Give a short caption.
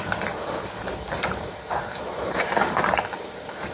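Irregular clicks and taps of a metal-headed utensil against a nonstick saucepan as potatoes and carrots are mashed with milk.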